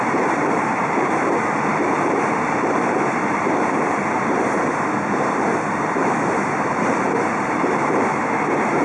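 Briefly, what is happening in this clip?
Container freight train passing through at speed.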